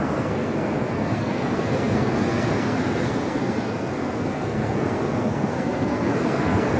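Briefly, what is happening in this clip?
Sea waves breaking and washing up a pebble beach.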